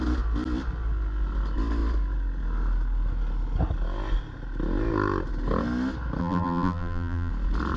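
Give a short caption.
Dirt bike engine revving up and down repeatedly as the rider works the throttle.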